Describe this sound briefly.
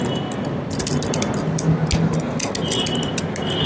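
Typing on a computer keyboard: irregular keystroke clicks, some in quick runs.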